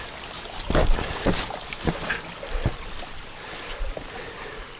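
Irregular knocks and scrapes of footsteps on loose stones in a rocky stream bed, the loudest about a second in, over a faint trickle of running water.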